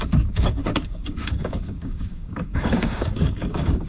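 Scattered clicks, taps and rustling from hands handling wiring and small air lines behind an open truck dash panel, with a short burst of rustling about three seconds in.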